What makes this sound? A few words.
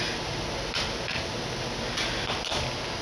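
stamp block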